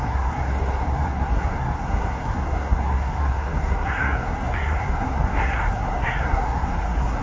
place revisited. cold agressive wind today
(Sony PCM D50, OKM2)
Berlin, Germany, January 2015